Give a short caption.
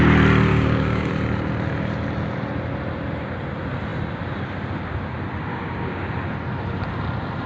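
A motorcycle passing close on a wet road.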